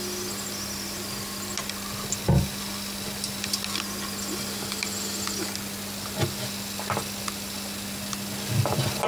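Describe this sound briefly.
A steady low hum with scattered sharp clicks and knocks.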